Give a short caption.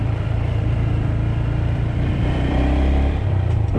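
A small motorcycle engine heard from the bike while riding.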